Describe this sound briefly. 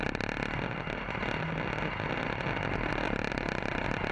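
Farm tractor engine running steadily through a short chrome vertical exhaust stack as the tractor drives along.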